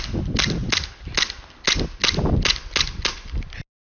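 A Glock 17 gas blowback airsoft pistol fires a string of about nine shots, two to three a second and a little uneven, each a sharp snap. The sound cuts off abruptly near the end.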